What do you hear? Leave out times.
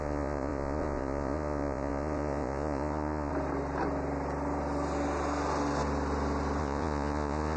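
Kubota B7100's three-cylinder diesel engine running steadily while its backhoe is worked.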